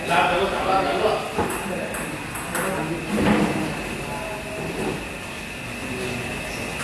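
Men's voices talking among table tennis tables, with a few short sharp clicks of table tennis balls being hit or bouncing.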